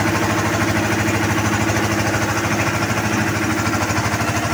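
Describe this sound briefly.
Concrete mixer machine's engine running steadily at an even speed.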